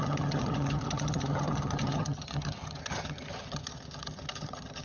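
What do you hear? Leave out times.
Wood fire burning in a rocket stove's steel firebox, the split sticks giving off many small irregular crackles and pops over a low steady rush.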